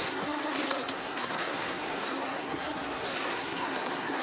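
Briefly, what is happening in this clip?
Heavy-duty lathe cutting a large metal rotor shaft: the tool scrapes and crackles through the rusty surface as chips break away, over a steady machine hum.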